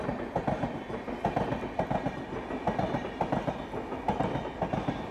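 Passenger train coaches running past on an adjacent track, their wheels clattering over the rail joints in a steady clickety-clack rhythm of repeated clacks over a continuous rumble.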